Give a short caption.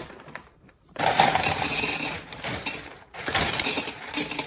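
Dry breakfast cereal poured from a foil bag into a ceramic mug, the pieces rattling and clinking against it in three long pours.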